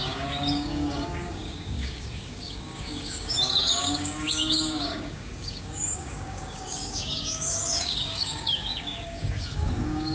amb - outdoor rooster cows
forest, field-recording, galiza, farm, ambiance, nature, rooster, birds